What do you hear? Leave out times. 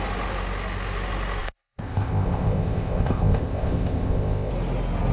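JCB backhoe loader's diesel engine running steadily while its bucket knocks down a brick building, with intermittent knocks and crunches of falling brick and debris.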